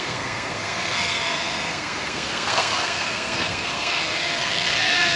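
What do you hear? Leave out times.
DJI Mini 2 quadcopter's propellers buzzing in fast sport-mode flight, the pitch wavering as it manoeuvres.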